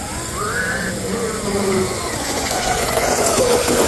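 Twin Leopard 4082 1600kv brushless motors of a DeltaForce Vortex 34 RC hydroplane whining, the pitch rising over the first second. The sound grows louder as the boat comes close, with water spray hissing near the end.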